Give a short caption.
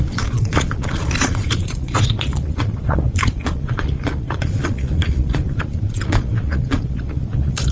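Close-miked chewing and crunching of breaded, cheese-filled jalapeño bites (Sonic Ched 'R Peppers), with wet mouth clicks throughout.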